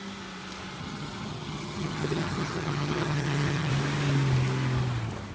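A four-wheel-drive SUV's engine labouring up a steep dirt climb, its revs sagging under load as it draws closer. It is loudest as it passes close by and fades as it pulls away, with tyres crunching and scrabbling on loose dirt and stones.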